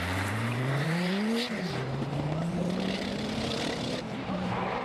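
Two high-performance cars, a Dodge Viper and a Cadillac CTS-V, launching hard from a standing start and accelerating away. The engine note climbs steeply, drops at a gear change about one and a half seconds in, then climbs again more slowly as the cars pull away.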